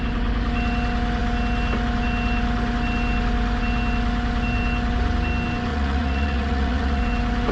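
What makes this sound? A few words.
reversing alarm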